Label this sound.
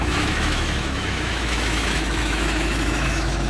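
truck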